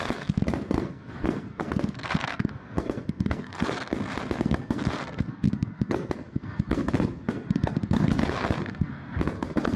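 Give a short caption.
Aerial fireworks finale barrage: a rapid, unbroken run of shots and bursting reports with crackle.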